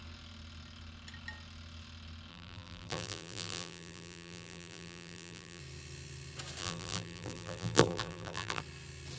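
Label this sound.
toaster oven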